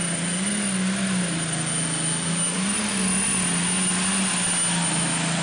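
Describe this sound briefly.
Turbocharged diesel pulling tractor at full throttle under load down the track, with a high steady turbo whine over the engine.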